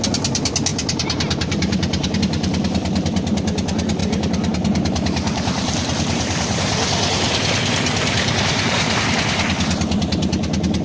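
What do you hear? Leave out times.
Boat engine chugging steadily with a fast, even pulse.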